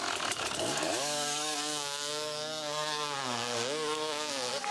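Dirt bike engine held at high revs with a buzzing, chainsaw-like note, its pitch wavering and dipping briefly before it drops off near the end. It follows about a second of rough, clattering noise.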